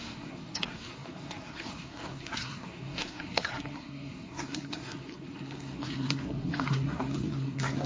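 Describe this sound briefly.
Bare feet splashing and sloshing step after step through shallow water and wet grass, over a steady low hum like a distant engine.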